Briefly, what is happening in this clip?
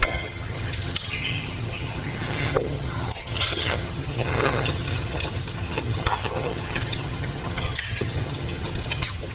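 Close-miked eating sounds: a metal spoon scooping through a bowl of pork bone soup, broth dripping and splashing, with scattered clicks and taps of the spoon and mouth sounds of eating, over a steady low hum.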